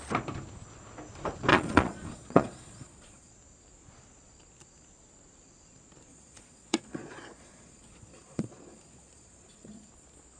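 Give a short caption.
A machete chopping into a banana plant's trunk.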